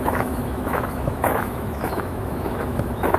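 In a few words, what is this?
footsteps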